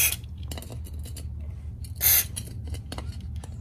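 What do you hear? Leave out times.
WD-40 aerosol can spraying through its straw nozzle in short spritzes.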